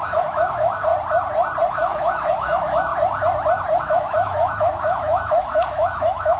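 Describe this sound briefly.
Police siren sounding a fast yelp.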